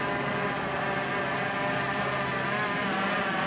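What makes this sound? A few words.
drone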